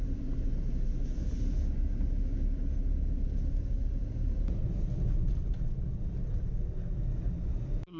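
Steady, loud rumble of a car being driven, with engine and road noise heard from inside the cabin.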